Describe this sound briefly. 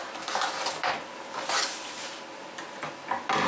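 Cardboard packaging scraping and rustling as a computer motherboard is lifted out of its box tray.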